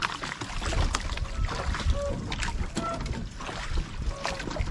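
Wind buffeting the microphone over water slapping against a small outrigger boat's hull, with scattered light knocks.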